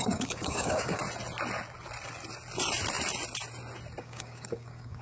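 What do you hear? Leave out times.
Gill net being hauled in by hand over the side of a small boat: water splashing and irregular knocks as net and fish come aboard.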